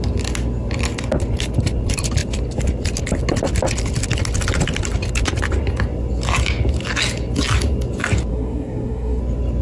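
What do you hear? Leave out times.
Blue slime being stirred and pulled by hand in a glass bowl.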